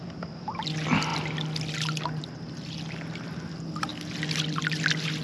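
Water splashing and trickling as a hand dip net is swept through shallow pond water. The splashes come in irregular bursts starting about half a second in.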